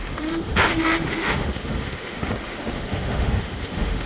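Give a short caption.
Bluetran Lightning electric scooter riding along a path.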